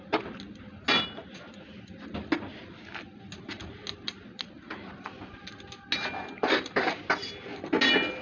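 A steel spoon clinking and scraping against a steel plate and saucepan as chushi dumplings are added to milk on the stove. There is a sharp ringing clink about half a second in and another near the end, with a busy run of lighter taps and scrapes just before it.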